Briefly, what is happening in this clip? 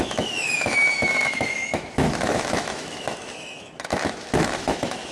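Ground fountain firework spraying sparks, giving a dense, irregular crackling with many sharp pops. A few short falling whistles come through at intervals.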